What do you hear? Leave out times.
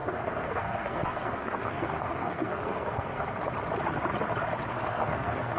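Steady trickle and splash of running water.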